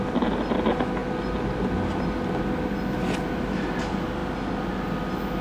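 Steady hum with faint steady tones from a powered-on vintage Admiral portable tube television while its tubes warm up after a tube replacement, with a couple of light clicks.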